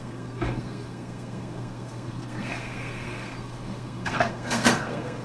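Cordless drill-driver whirring for about a second and a half as it backs a Phillips screw out of a sheet-metal appliance panel. Near the end come several louder clicks and knocks of the driver and the panel being handled.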